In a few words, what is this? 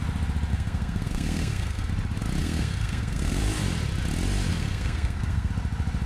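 motorcycle engine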